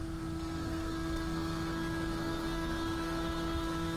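An RC plane's electric motor and propeller running at a steady cruise, a constant hum with several overtones, over a light rush of wind, as heard from a camera mounted on the plane.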